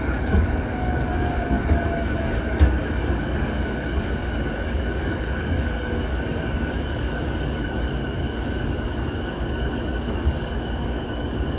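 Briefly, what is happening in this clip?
Interior of a JR E233-series electric commuter train running and slowing into a station.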